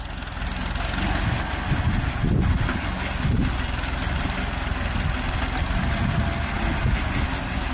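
Massey Ferguson 35 tractor engine running steadily while it powers a tractor-mounted backhoe attachment digging soil, fading in just after the start, with two louder surges about two and three seconds in.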